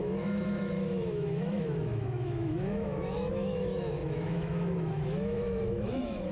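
FPV quadcopter's motors and propellers whining, heard from the craft's own camera, the pitch rising and falling every second or so as the throttle is worked.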